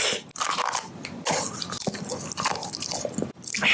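Close-miked biting and crunchy chewing of a snack, with a loud crunch at the start and another just before the end, and softer irregular chewing crackles between.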